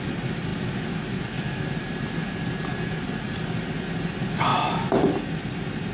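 A man takes a long drink of beer from a glass over a steady low room hum. Near the end comes a short voiced exhale that ends in a sharp lip smack.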